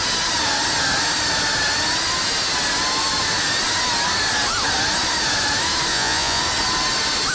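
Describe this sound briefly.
FPV quadcopter's brushless motors and propellers whining loudly in flight.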